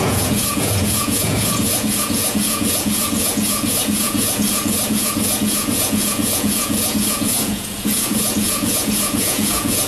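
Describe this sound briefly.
Desktop A4 UV flatbed printer printing.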